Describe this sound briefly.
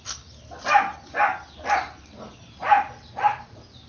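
Crisp crunching of fried pork rinds and raw cabbage being bitten and chewed, many sharp crunches at irregular intervals.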